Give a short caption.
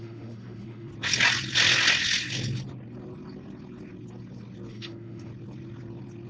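An engine running steadily at idle.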